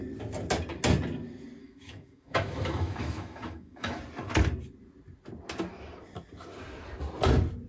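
Bosch Serie 4 dishwasher's wire racks clicking and rattling as they are handled, and the lower basket sliding in on its runners. The door then shuts with a sharp clunk near the end, the loudest sound.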